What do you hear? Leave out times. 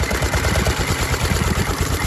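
Small antique stationary gasoline engine running steadily, with a rapid, even exhaust beat.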